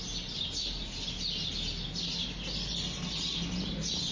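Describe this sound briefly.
Small birds chirping continuously in a dense, rapid chatter, with a few faint sharp knocks in between.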